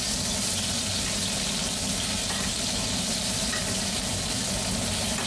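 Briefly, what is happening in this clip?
Beef steak sizzling in hot fat in a cast-iron skillet, a steady frying hiss.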